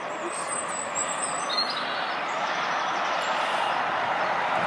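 English Electric Class 37 diesel locomotive approaching along the line, its running noise growing steadily louder as it nears.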